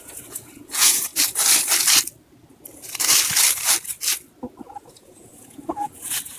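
Easter Egger hens scratching through dry fallen leaves and grass: two bursts of crackling leaf rustle, each about a second and a half long, then a few lighter rustles and clicks.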